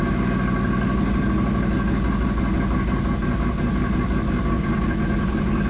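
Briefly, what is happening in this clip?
Turbocharged four-cylinder engine of a Mk1 Ford Fiesta, breathing through a newly fitted full exhaust system, starting up.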